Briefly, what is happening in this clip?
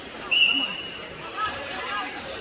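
Spectators' voices talking and shouting over general crowd chatter in a gym.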